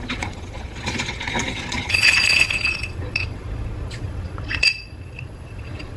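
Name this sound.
glass clinking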